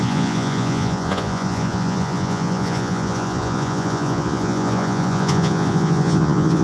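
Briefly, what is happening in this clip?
An engine running steadily nearby.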